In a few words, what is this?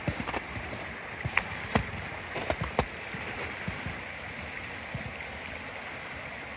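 footsteps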